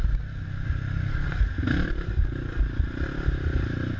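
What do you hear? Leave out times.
A racing ATV's engine revving up and easing off again and again, with clattering knocks and scrapes over rough trail.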